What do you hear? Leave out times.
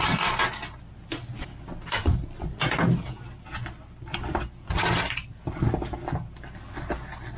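Belongings being packed into a leather handbag.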